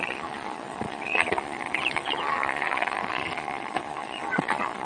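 Three-week-old Muscovy ducklings peeping as they feed, short high calls scattered throughout, with sharp taps of their bills pecking at the feed and the plastic drinker.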